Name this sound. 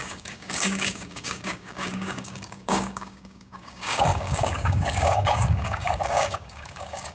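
cabbage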